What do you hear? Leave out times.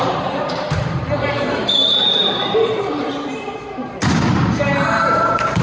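Children's voices chattering and shouting in an echoing gym.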